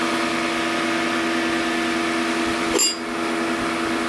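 The cooling test jig's fan running with a steady hum. About three seconds in, a single sharp metallic clink as the metal cover disc is put back over the barrel.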